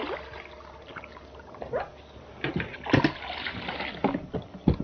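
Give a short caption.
Oars working an inflatable boat into the bank: irregular splashes, scraping and hollow knocks of the oars and hull.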